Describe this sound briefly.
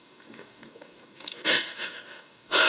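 A woman sobbing: four sharp, gasping sobs with quiet pauses between them.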